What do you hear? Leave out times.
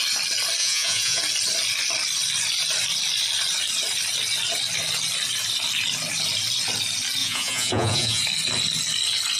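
Katla fish steaks, marinated in salt and turmeric, sizzling steadily as they fry in hot oil in a pan, with two short knocks of metal tongs against the pan.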